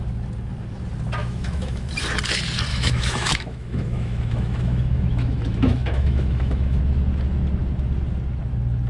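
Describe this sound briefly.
Off-road vehicle driving slowly on a dirt track: a steady low rumble of engine and drivetrain.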